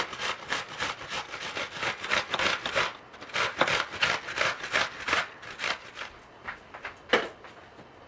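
Cucumber being grated on a stainless steel box grater: a rhythmic rasping, about three to four strokes a second, that stops about seven seconds in.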